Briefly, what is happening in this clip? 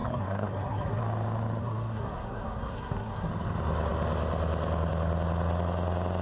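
Scania 164L 480's V8 diesel engine pulling away and accelerating, shifting up through its gears: the engine note climbs, drops back at each shift and climbs again.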